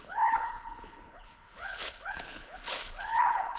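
A hunting dog whining in several short cries that each rise and then hold level, the loudest cluster near the end, over footsteps crunching through dry leaves.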